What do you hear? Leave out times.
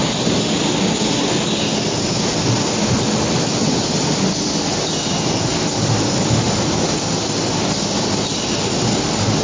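PS foam lunch box forming, cutting and stacking machine running: a steady, loud mechanical noise with a hiss and faint scattered ticks.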